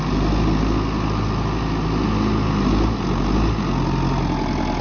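Sonalika DI 55 DLX tractor's diesel engine running under load with a disc harrow hitched, its pitch shifting a little as it works.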